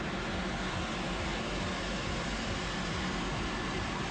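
Foam snow machine blowing artificial snow: a loud, steady rushing noise.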